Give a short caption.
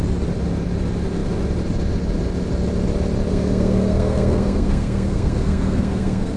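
Yamaha MT-07's 689 cc parallel-twin engine through a Yoshimura exhaust, running under way on the road.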